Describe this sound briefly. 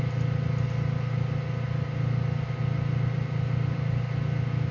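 Diode laser cutter running during a slow cutting pass on ABS plastic: a steady machine hum with several constant whining tones from its fans and motors.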